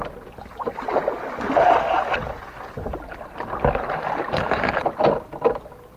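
Water splashing and sloshing around a small boat or kayak, like paddle strokes, coming in two swells a few seconds apart with a few knocks.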